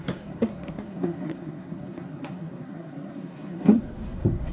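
Parts and packaging being handled on a work surface: scattered light clicks and knocks, with one louder thump about four seconds in.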